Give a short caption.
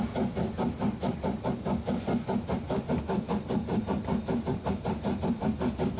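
Harz narrow-gauge DR Class 99.23-24 2-10-2T tank steam locomotive working.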